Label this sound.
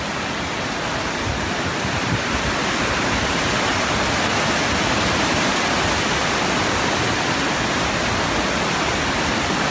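river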